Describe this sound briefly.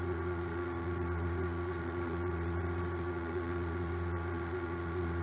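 Steady electrical hum with several steady overlapping tones, low and unchanging.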